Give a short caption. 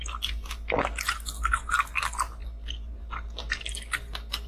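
Small frozen ice pieces being bitten and chewed close to the microphone: a continuous, irregular run of sharp crunches and cracks, with a few louder single snaps.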